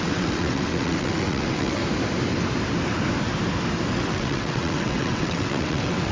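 Steady rushing of fast-flowing river water below a dam, an even hiss with no pauses. A brief voice is heard near the end.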